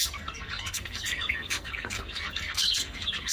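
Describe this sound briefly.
Budgerigars chirping and chattering.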